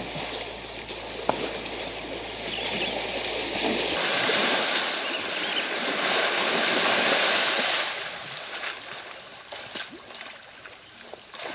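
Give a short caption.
Muddy water splashing and sloshing as African elephant bulls wade and wallow in a waterhole, rising and falling in long swells.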